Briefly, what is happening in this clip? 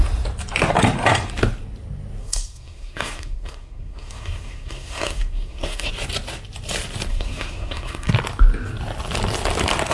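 A padded mailer envelope being slit open with a pocket knife and unpacked: irregular bursts of crinkling and tearing packaging.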